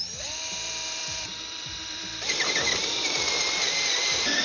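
Cordless drill running with a steady motor whine as it drills pilot holes through a bathtub wall panel. It spins up just after the start, and about two and a half seconds in it gets louder and its pitch shifts as the bit works through the panel.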